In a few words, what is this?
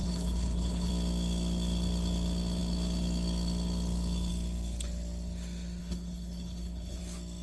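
refrigerator compressor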